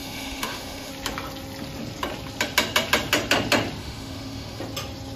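Sirloin steak sizzling in foaming butter in a frying pan while it is basted with a spoon. About halfway through, a quick run of sharp metal clicks as the utensil knocks against the pan, with a few single clicks before and after.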